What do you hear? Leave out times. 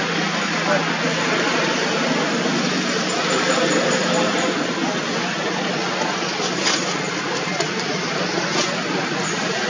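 Outdoor ambience.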